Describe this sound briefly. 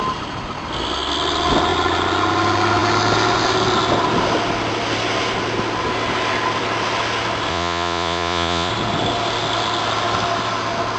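Tracked feller buncher excavator's diesel engine working, its revs rising and falling as it handles trees.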